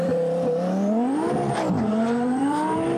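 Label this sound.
car engine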